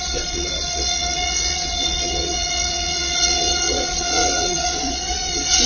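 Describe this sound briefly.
Micro quadcopter's tiny brushed motors and propellers buzzing in flight: a thin, steady, insect-like whine that wavers slightly in pitch as the throttle changes.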